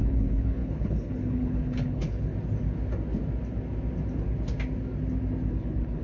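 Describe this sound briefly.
Toronto TTC streetcar running on its rails, heard from inside the car.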